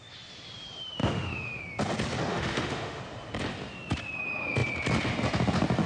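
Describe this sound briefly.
Fireworks: a few faint chirps.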